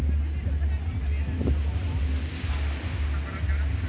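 Wind buffeting a phone microphone on a beach: a steady low rumble over the wash of surf, with faint voices in the background.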